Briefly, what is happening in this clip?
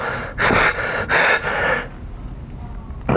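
A man breathing hard through a set of band-resisted squats.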